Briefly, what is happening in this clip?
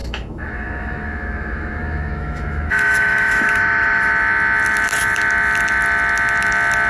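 Automatic upper-arm blood pressure monitor's small pump motor buzzing steadily as it inflates the cuff.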